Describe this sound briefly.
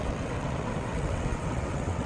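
Steady outdoor rushing noise of water spilling over a weir.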